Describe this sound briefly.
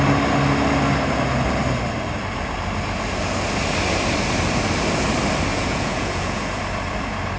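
Wheel loader's diesel engine running steadily.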